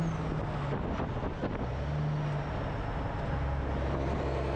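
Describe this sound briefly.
Semi-truck's diesel engine running steadily while driving, heard from inside the cab.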